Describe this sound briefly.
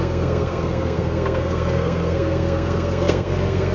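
A small vehicle's engine running steadily while driving, with a whine that drifts gently up and down in pitch.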